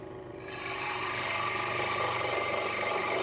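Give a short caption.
Central Machinery 16-inch scroll saw running at full speed, its reciprocating blade cutting straight through half-inch particle board.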